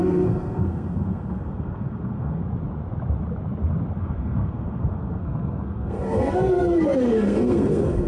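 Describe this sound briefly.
Whale calls over a steady low underwater rumble.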